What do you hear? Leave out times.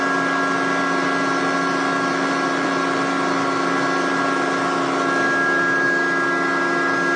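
Roadheader's hydraulic system running: a steady mechanical whine with several held tones over a constant hum.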